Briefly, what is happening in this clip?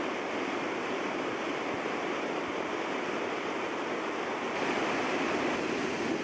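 Mountain brook in full flood, its brown whitewater rushing and churning over the falls in a steady, loud roar.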